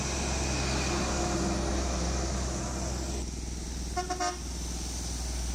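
Heavy trucks approaching on a wet road, with a steady low engine rumble and tyre hiss. A brief vehicle horn toot, in a few quick pulses, sounds about three and a half seconds in.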